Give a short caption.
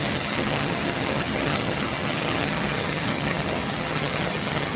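416-cubic-inch LS3-based V8 idling steadily on an engine dyno, with no revving.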